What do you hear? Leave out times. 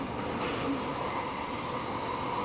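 Commuter train running along the rails, heard from inside the carriage: a steady rumble.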